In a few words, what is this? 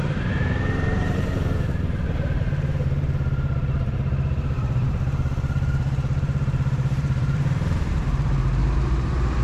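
motorcycle engine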